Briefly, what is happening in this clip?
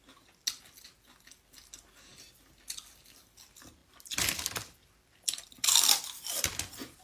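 A person chewing a mouthful of rice and vegetables, with small wet mouth clicks and crunches.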